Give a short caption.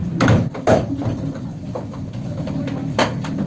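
Plastic lunch box being handled and closed.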